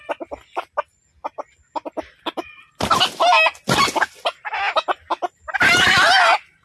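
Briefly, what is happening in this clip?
A trapped rooster, a domestic chicken crossed with red junglefowl, squawking in alarm as it is grabbed and handled.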